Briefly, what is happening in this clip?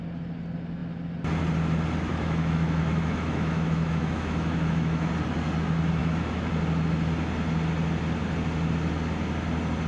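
Tractor engine running steadily under load, driving a turf planer that is cutting down an infield lip and a conveyor loading the cuttings into a trailer.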